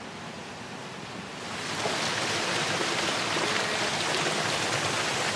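Steady rushing of fast-flowing water, a constant hiss that grows louder and brighter about two seconds in.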